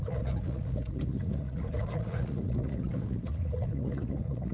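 Water rushing and splashing along the hull of a small wooden sailing dinghy as it crosses a motorboat's wake, with a steady low rumble of wind buffeting the microphone.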